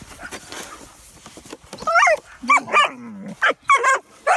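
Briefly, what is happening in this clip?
German Shepherd puppies barking and yipping in short high-pitched bursts.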